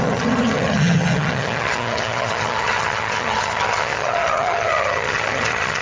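Theatre audience applauding as the band's last notes end about a second in. A single voice in the crowd briefly calls out, rising and falling, midway through.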